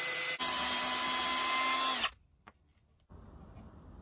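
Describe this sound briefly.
Cordless drill spinning up and running steadily while boring into a small wooden block.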